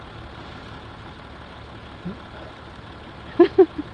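Land Rover SUVs idling in the cold with a steady low hum. Two short loud sounds come about three and a half seconds in, followed by a smaller one.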